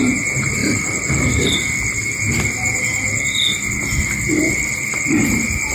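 Crickets trilling steadily in two high pitches. A few brief, soft low sounds break in, the loudest at the very start and about five seconds in.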